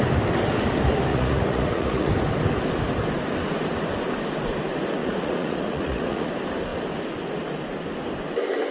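Ocean surf washing against the rocks below, with wind buffeting the microphone in low, gusty rumbles.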